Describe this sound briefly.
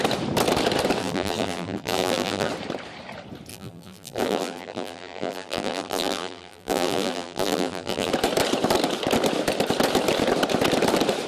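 Many pistols firing at once along a firing line, shots overlapping in a rapid, irregular crackle.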